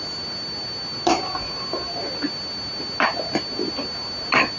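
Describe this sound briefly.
Close-miked eating sounds: mouth smacks and chewing of instant noodles, with forks clicking against a glass bowl, heard as a scatter of short sharp clicks and smacks. A faint steady high-pitched whine runs underneath.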